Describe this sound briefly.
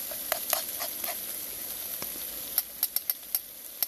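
Chicken, steak and noodles sizzling in a frying pan on a gas camping stove, with a fork clicking and scraping in the pan shortly before a sudden cut.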